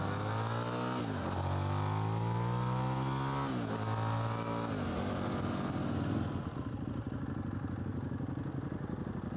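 Ronin 47 motorcycle's Buell 1125 V-twin engine accelerating hard, revs climbing and dropping sharply twice at upshifts. From about two-thirds in it settles into a lower, lumpy, pulsing run as the bike slows.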